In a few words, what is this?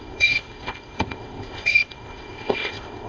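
locator beeper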